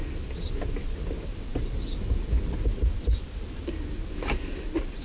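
Light, scattered knocks and clicks of handling as an ash hammer haft is set and clamped in a bench vise, with a few dull thuds in the middle and two sharper clicks near the end.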